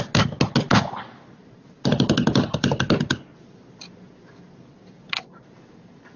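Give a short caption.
Quick runs of sharp taps and clicks close to the microphone, fingers tapping on the handheld phone.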